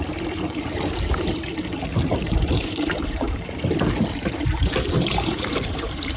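Water lapping and trickling against the side of a small boat, with small irregular splashes.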